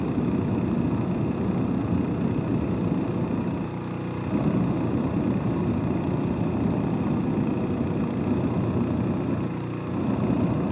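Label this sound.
balloon burner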